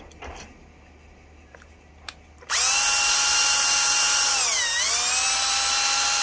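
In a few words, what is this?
power drill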